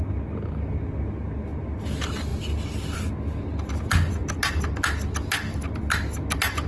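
Plastic lid-release lever on the handle of a Midea MK-12S03E electric kettle being pressed over and over: a string of sharp clicks, about two a second, starting about halfway through. Before the clicks there are soft rubbing and handling sounds on the kettle.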